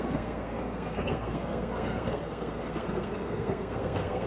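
Railway passenger coaches and a caboose rolling slowly past close by: a steady rumble of steel wheels on rail, with wheel clicks about once a second and a short wheel squeal about a second in.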